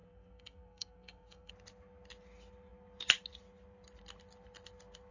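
Benchmade AFO-series push-button automatic folding knife firing its blade open with one sharp, loud snap about halfway through, amid a run of light clicks from the knife being handled.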